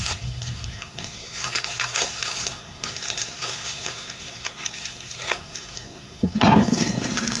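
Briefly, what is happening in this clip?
Plastic bubble wrap being crinkled and pulled apart by hand.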